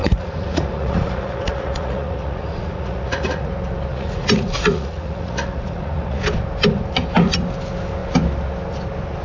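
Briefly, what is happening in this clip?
Tractor engine running steadily at idle under scattered knocks and scrapes as clumps of mud and corn stalks are knocked off the blades of a disc harrow.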